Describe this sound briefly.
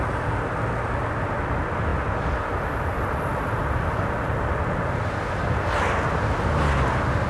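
Steady road noise of a car driving on a highway: tyre rumble and low engine hum.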